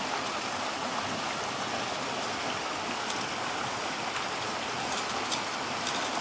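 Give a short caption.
Shallow boulder-strewn creek rushing steadily over and between rocks.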